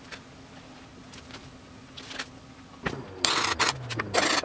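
Claw hammer striking a chisel in a quick run of sharp taps starting about three seconds in, cutting off a protruding wooden levelling wedge under a plywood cabinet base. Before that there are only a few faint handling clicks.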